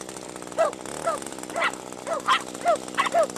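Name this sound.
puppy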